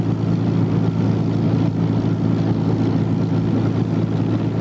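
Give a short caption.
Propeller aircraft piston engines running at a steady idle.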